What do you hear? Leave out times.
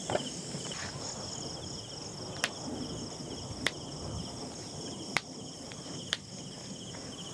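Steady, high insect chorus.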